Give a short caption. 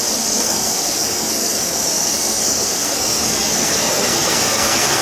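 Steady rumble of electric trains on the line.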